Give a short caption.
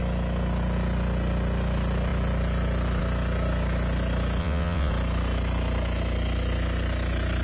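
BCS 740 two-wheel walking tractor's engine running steadily as it drives a rotary ditching implement through the soil.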